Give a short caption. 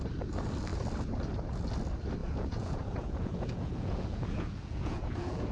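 Heavy wind buffeting the camera microphone, with water rushing along the hull of a heeled sailboat under way.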